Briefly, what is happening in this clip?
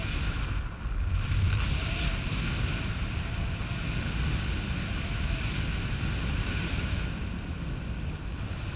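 Wind noise from the airflow over the camera microphone of a paraglider in flight: a loud, steady rush with a heavy low rumble.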